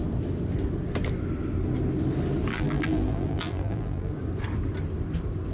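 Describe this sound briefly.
Steady low hum with scattered small clicks and knocks as the metal pin and plastic lever of a Spinlock rope clutch are handled and fitted.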